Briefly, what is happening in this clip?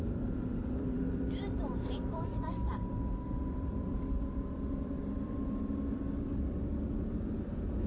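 Car cabin noise while driving on a city road: a steady engine and tyre rumble.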